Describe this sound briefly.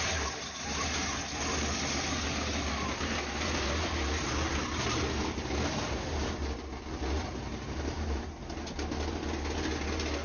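Chrysler Cordoba's V8 engine running at a steady idle.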